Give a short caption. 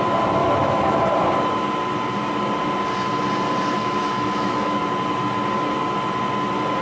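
Vertical milling machine running steadily with a constant whine while drilling a series of holes in a metal bar.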